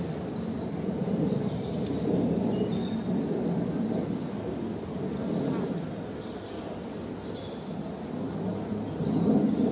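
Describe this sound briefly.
Honeybee colony in an opened hive, buzzing in a steady hum that rises and falls a little as a bee-covered frame of comb is lifted out. The colony is calm.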